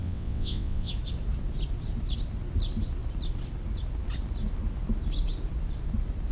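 A small bird chirping in a quick series of short, high notes, over a steady low background rumble.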